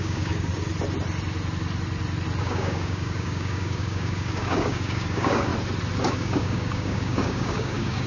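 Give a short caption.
Heavy diesel engine of earthmoving machinery running under load.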